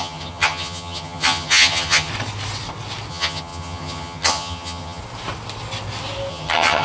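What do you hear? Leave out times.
Hand socket ratchet clicking in short bursts as the bolts holding the condenser to the radiator are loosened.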